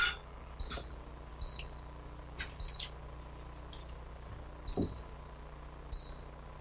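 Portable induction cooktop's touch controls beeping as the heat is set: five short, high beeps spaced one to two seconds apart, after a couple of clicks.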